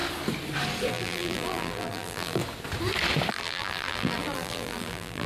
monheim, falkenstrasse, sandberhalle, inline skater hockey training
inline skater hockey training, morgens
soundmap nrw:
social ambiences, topographic field recordings
falkenstrasse, sandberghalle